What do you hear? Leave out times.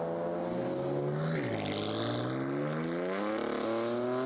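Performance BMW engines accelerating hard one after another, the engine note climbing and dropping in pitch at each gear change.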